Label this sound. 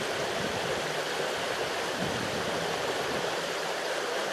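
ambient noise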